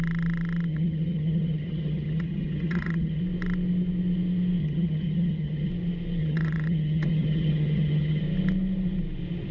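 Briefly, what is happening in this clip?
SEAT Ibiza's engine droning steadily inside the cabin at highway speed, over tyre noise from the wet road.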